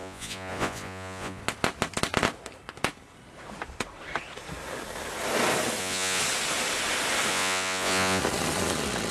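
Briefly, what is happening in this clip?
Small Class 1 (F1) novelty fireworks going off.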